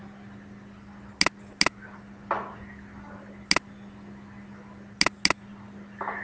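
Computer mouse button clicks: five sharp single clicks, two of them coming in quick pairs like double-clicks opening folders, over a steady low electrical hum.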